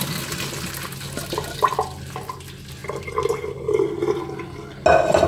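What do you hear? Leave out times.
Hot cooking water and boiled diced carrots poured from a pot through a stainless-steel mesh strainer into a sink: a sudden splashing rush that fades into gurgling and dribbling.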